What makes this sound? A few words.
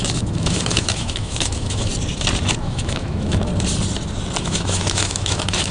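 paper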